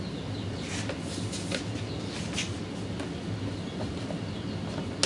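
Light clicks and knocks of PVC pipe and fittings being handled and pushed together, a few scattered taps with a sharper knock near the end, over a steady low hum.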